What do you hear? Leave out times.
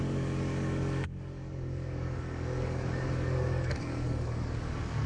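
ATV engine running under throttle on a rocky dirt trail, its pitch rising and falling as the rider works the throttle.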